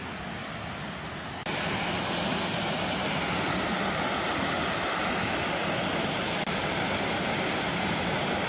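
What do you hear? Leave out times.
Loud, steady rush of fast-flowing water.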